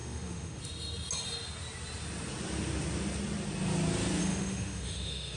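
Road traffic rumbling steadily, swelling as a vehicle passes about three to four seconds in, with one light clink about a second in.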